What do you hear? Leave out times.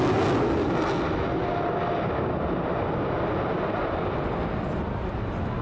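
F-22 Raptor's twin Pratt & Whitney F119 turbofans in afterburner.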